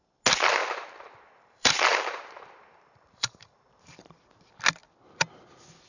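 Two shots from a Thompson/Center T/C R22 semi-automatic .22 LR rifle, about a second and a half apart, each ringing out afterwards. A few sharp clicks follow with no ringing, the sound of the action being worked while the rifle jams.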